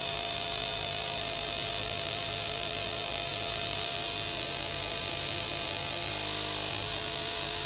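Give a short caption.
Audew 12 V portable tire inflator's small electric air compressor running steadily, a continuous hum with a high whine, pumping air into an inflatable. It is running off the car's 12 V socket with the engine off.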